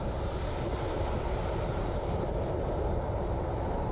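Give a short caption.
Wind rushing over an action camera's microphone during a downhill ride at about 23 mph, with a steady rumble of wheels rolling on asphalt.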